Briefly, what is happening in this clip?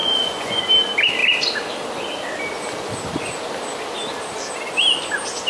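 Common nightingale singing.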